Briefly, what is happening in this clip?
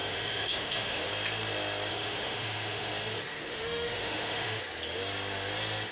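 A small engine-powered tool running, its pitch stepping up and down as its speed changes, easing off briefly a few times.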